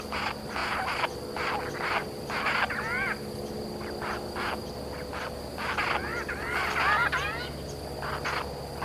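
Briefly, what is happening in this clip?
Outdoor animal calls, probably birds.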